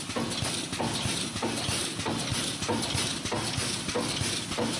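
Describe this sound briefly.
Pneumatic fence-panel mesh welding machine running.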